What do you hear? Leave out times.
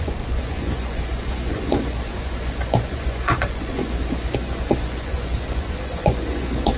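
Stylus tip tapping and stroking on a tablet's glass screen: faint, sharp clicks, about ten of them at irregular intervals as strokes are laid down.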